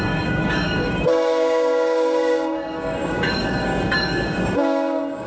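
WES commuter railcar's horn sounding for the grade crossing: a long chord-like blast about a second in, a short one near five seconds, and another long one starting near the end. A railroad crossing warning bell dings steadily throughout, about one and a half strikes a second.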